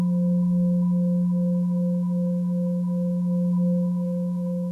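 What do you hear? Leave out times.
An 18.5 cm seven-metal singing bowl ringing with a low hum and several higher overtones, pulsing slowly as it gradually dies away.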